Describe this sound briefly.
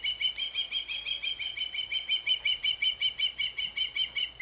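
Osprey calling.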